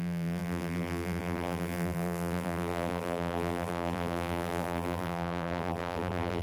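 A Mercury 60/40 outboard jet running at full throttle as the jon boat gets up on plane in about 18 inches of water and speeds up. A steady engine hum sits under a heavy rush of wind and water.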